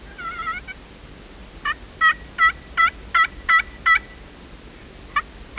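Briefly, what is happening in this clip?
Turkey yelps.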